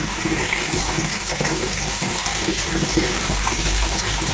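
Steady bubbling and splashing of water in an aerated koi tank, a continuous wash with small crackles of breaking bubbles.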